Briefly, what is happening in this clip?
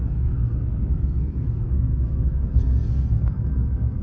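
Car interior noise while driving: a steady low road and engine rumble.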